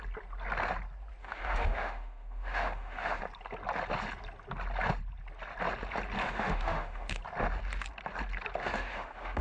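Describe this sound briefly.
Water rushing and spraying along a stand-up paddleboard riding a wave, with wind buffeting the microphone as a deep rumble.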